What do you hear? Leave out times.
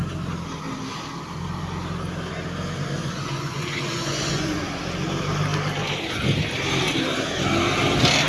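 Engine of a heavy construction machine running.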